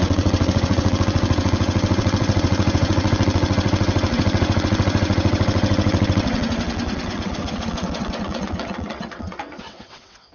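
Roper RT13 garden tractor's 13 hp Briggs & Stratton engine starting at once and running steadily with an even beat, then, about six and a half seconds in, slowing and dying away as it is shut off.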